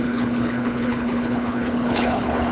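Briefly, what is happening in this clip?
Drill press motor running with a steady hum.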